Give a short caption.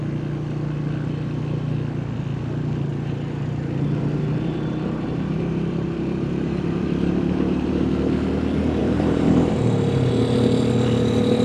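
Motorcycle engine running in city traffic.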